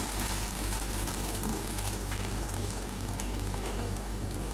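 Egg omelette sizzling in olive oil in a small square non-stick frying pan, its second side cooking just after being turned over. It is a steady sizzle with small crackles that slowly dies down.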